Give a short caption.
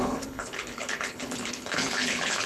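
Mustard and fenugreek seeds frying in hot sesame oil in a pan, sizzling and spluttering as the mustard pops during tempering.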